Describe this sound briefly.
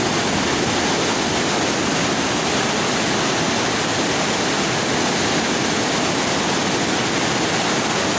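Iguazu Falls: a loud, steady rush of a massive waterfall, a dense, even wash of falling water with no let-up.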